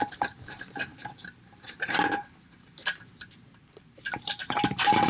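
Handling noise of a plastic action figure and its gear: small clicks and rustles as a toy holster and straps are worked onto the doll's leg, with louder rubbing about two seconds in and again near the end.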